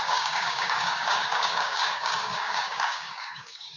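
Audience applauding, the clapping holding steady and then dying away near the end.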